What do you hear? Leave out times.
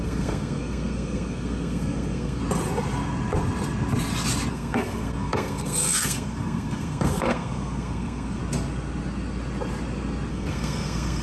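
Chinese cleaver pressing and smearing pineapple-bun topping dough flat on a floured wooden worktable: scattered knocks of the blade on the wood and short scraping strokes, over a steady low hum.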